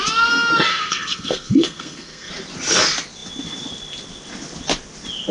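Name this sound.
sheep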